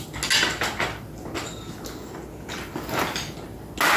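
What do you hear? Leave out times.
Mac Sports Beach Day folding chaise lounge chair being handled and unfolded: scattered clicks, clinks and knocks from its metal frame and fittings.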